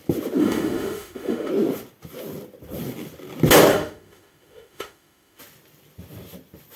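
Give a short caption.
Latex balloon squashed under a socked foot, its rubber creaking and straining.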